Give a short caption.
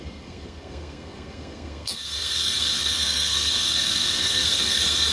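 A passenger train rolling with a low rumble that builds.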